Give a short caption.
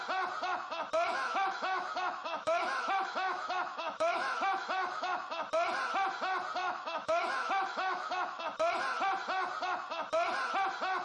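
A man's hearty, high-pitched laughing from a film soundtrack. The same short stretch of laughter is looped over and over without a break.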